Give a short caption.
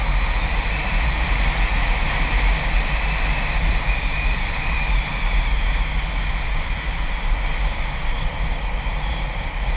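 Steady rush of wind buffeting a board-mounted action camera's microphone during a fast downhill run, with the continuous roll of skateboard wheels on asphalt underneath.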